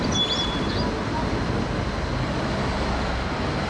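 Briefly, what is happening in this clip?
Diesel engine of a large Liebherr all-terrain mobile crane running with a steady low rumble, amid street traffic noise.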